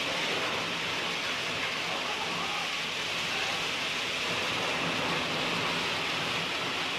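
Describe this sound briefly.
Clay-crushing machines running under load with a steady, even noise, fed with broken dried clay.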